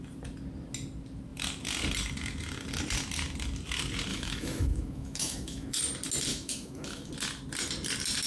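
Jigsaw housing and parts being handled during disassembly: irregular small clicks, scrapes and rattles, busiest about five and a half to six and a half seconds in.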